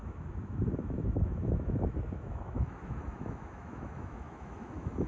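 Wind buffeting the microphone in uneven gusts, a low rumble that is strongest a second or two in.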